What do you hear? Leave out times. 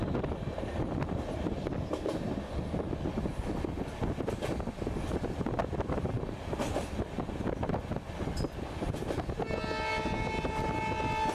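Passenger train running on the rails, a steady rumble with many wheel clicks over the track.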